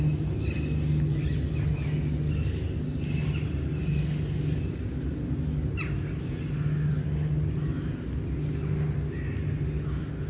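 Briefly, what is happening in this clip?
Outdoor park ambience.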